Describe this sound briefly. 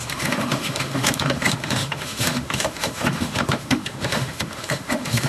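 Irregular small clicks, taps and rubbing as fingers work inside an opened CD changer, pushing a rubber drive belt over its pulleys against the plastic and metal parts.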